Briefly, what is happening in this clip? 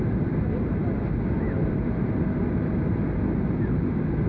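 Steady cabin noise inside a Boeing 737-800 in flight: a constant low rumble of its CFM56-7B engines and the airflow over the fuselage, heard from a seat behind the wing.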